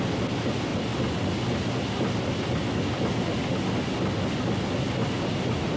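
A lake steamer's steam engine running below decks: a loud, steady mechanical clatter from the engine room machinery.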